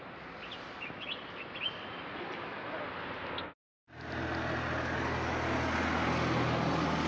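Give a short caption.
Small birds chirping in short bursts of a few quick chirps, several times, over steady outdoor background noise.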